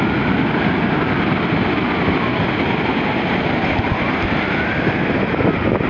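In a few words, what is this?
siren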